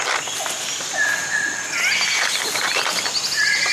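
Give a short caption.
Rainforest ambience.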